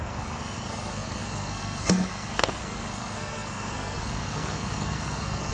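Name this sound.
softball bat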